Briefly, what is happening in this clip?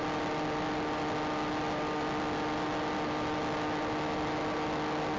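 S800 flying wing's electric motor and propeller running steadily in cruise, heard from on board: a loud buzz of several held tones over a rush of wind noise.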